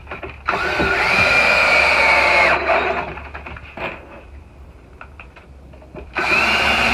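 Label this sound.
cordless drill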